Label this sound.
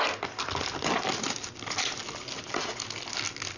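plastic wrap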